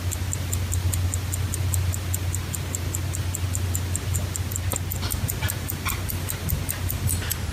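1903 Waltham pocket watch ticking faintly and steadily, about five ticks a second. About five seconds in the ticks get louder and fuller.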